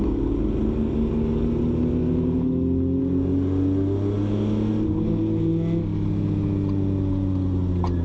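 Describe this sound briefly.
Race car engine running hard on track, its pitch climbing and falling several times as the car accelerates and slows through the corners.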